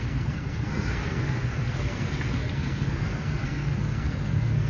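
A boat's engine idling low and steady, with small waves lapping and wind buffeting the microphone.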